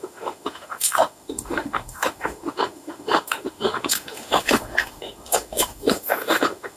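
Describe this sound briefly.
Close-miked chewing and lip-smacking of two people eating ham, egg and cheese brioche buns: a steady run of small wet mouth clicks and smacks.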